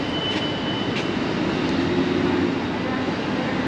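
City street traffic noise: a steady wash of passing vehicles on a downtown street.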